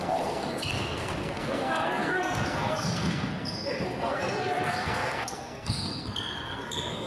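Sneakers squeaking on a hardwood gym floor, many short high squeaks as players cut and stop, with a basketball bouncing. Voices of players and spectators murmur and call underneath in a large, echoing gym.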